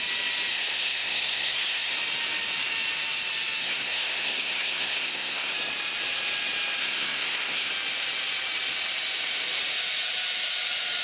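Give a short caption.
Zip line trolley pulleys running fast along the steel cable: a loud whirring whine over a rush of wind.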